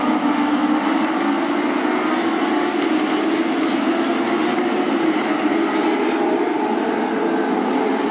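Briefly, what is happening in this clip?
A pack of Legends race cars running flat out together, their engines making a steady, dense drone. Several engine pitches slowly shift against one another as the cars run in traffic.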